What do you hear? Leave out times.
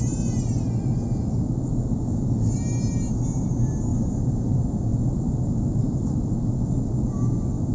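Steady jet airliner cabin noise in flight: a constant low rumble of engines and airflow heard inside the cabin during the descent.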